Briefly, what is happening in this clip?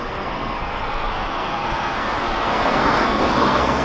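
Road traffic: cars and a small truck driving through an intersection.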